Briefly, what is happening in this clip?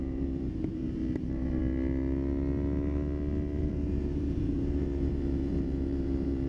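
Kawasaki Ninja 300 parallel-twin with a Yoshimura full exhaust, pulling up through the revs.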